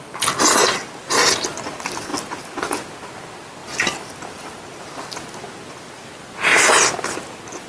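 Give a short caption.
Close-up mukbang eating sounds: a man chewing mouthfuls of rice and mustard greens eaten by hand, with small wet clicks and smacks.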